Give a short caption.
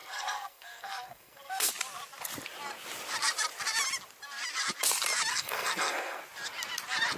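A flock of wild geese honking overhead without a break.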